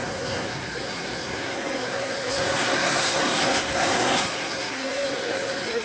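Dyson upright vacuum cleaner running on carpet: a steady motor whine over a rush of air that grows louder for a couple of seconds in the middle. Near the end the whine drops in pitch as the motor winds down.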